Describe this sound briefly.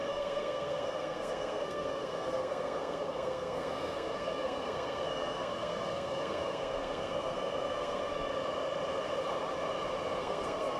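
Metro train running through the tunnel between stations, heard from inside the car: a steady rumble with a whine of several steady tones held over it.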